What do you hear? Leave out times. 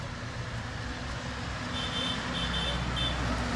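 Road traffic: vehicle engines running steadily.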